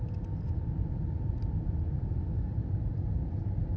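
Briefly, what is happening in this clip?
Airbus A321 cabin noise in flight: a steady deep rumble of engines and rushing air, with a low hum and a higher, fainter whine held steady above it, heard from a window seat over the wing during the descent.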